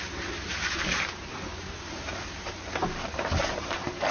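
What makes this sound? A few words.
newspaper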